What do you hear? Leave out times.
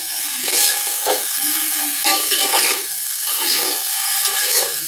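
Water spinach sizzling in a wok as a spatula stirs it, with sharp clicks now and then as the spatula strikes the wok.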